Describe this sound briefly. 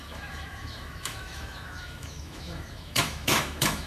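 A cleaver chopping through a papaya and striking a thick wooden chopping block: sharp knocks in groups of two to four.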